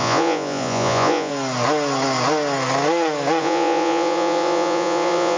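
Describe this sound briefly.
Small racing minibike engine blipped in quick revs on the grid.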